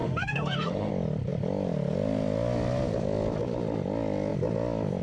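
Dirt bike engine running on a muddy track, its pitch rising and falling over and over as the throttle is opened and eased off.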